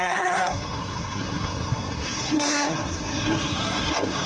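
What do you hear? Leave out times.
Truck air horns sounding several times over the low running of truck engines.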